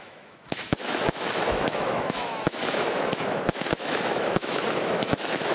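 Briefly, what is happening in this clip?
Aerial fireworks display.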